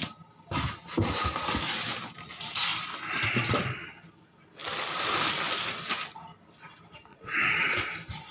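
Plastic wrapping and a cardboard box being handled: about four bursts of crinkly rustling with a few light knocks, as the plastic is pulled off a boxed 12-inch subwoofer.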